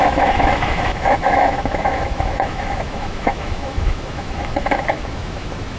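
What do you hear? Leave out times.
Muffled underwater sound heard through a submerged camera's housing.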